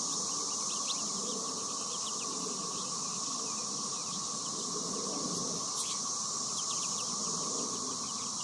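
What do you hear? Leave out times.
Steady high-pitched outdoor insect chorus, with faint, scattered chirps and twitters of American goldfinches now and then.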